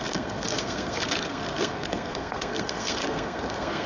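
Bushcraft knife cutting and prising bark off a birch trunk: irregular small cracks, snaps and scrapes as the blade works the bark loose, thinning out about three seconds in.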